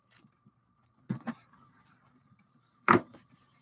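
A few soft knocks as a cardboard box is set down on a tabletop, the loudest about three seconds in, over a faint steady high hum.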